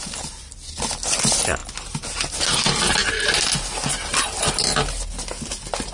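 Scratchy rustling of a nylon motorcycle tank bag and its plastic rain cover being handled, with light clicks and clinks from the straps and buckles, busiest in the middle.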